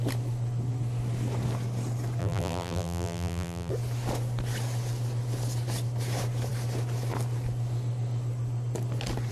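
Scuba gear being packed into a soft travel bag: the fabric and gear rustle and shift, with scattered light knocks and clicks from buckles, hoses and other hardware, over a steady low hum.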